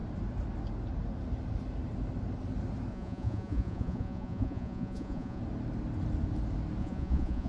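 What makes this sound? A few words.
truck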